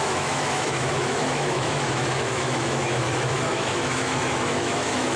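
Dirt-track modified race cars running at speed around the oval, their engines a loud, steady drone.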